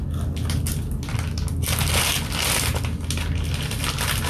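Grey plastic courier mailer bag being handled and crinkled, its rustling loudest about one and a half seconds in.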